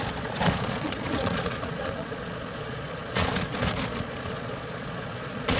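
Stir-fry vegetables sizzling steadily in a hot cast-iron skillet. Three short bursts of plastic-bag crinkling and rustling come as chopped kale is shaken out onto the pan: about half a second in, around the middle, and near the end.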